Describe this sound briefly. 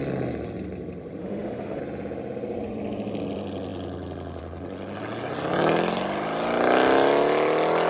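Straight-piped 1992 C4 Corvette V8, with no catalytic converters or mufflers, revving briefly.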